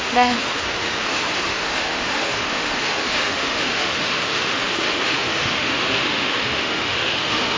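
Rain falling steadily: a continuous even hiss.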